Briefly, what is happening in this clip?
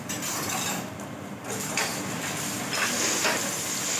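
Komatsu hydraulic excavator demolishing a concrete building: the machine is working hard against the wall, with crunching concrete and clattering rubble.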